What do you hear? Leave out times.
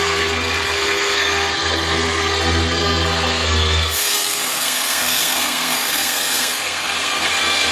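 Electric machine polisher running steadily with a high whine over a low hum.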